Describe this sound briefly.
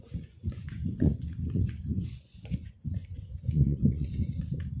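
Outdoor walking ambience: irregular low rumbles and thumps of wind and handling on a handheld microphone.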